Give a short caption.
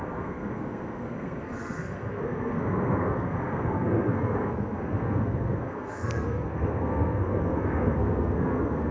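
Jet engines of a KLM Airbus A330 climbing out after takeoff.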